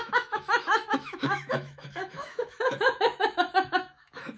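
A man and a woman laughing together in quick rhythmic bursts, breaking off briefly near the end.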